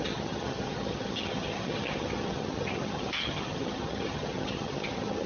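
Light, scattered clicks and taps of hands working the e-bike's handlebar wiring, with one sharper click a little past the middle. A steady low hum runs underneath.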